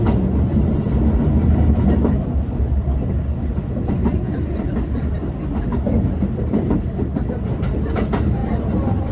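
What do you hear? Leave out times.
Hankyu 2300-series electric train heard from inside the carriage while running: a steady rumble of wheels on rails, with clacks over rail joints and points.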